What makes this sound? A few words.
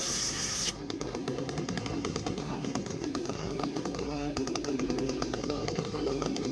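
chainsaw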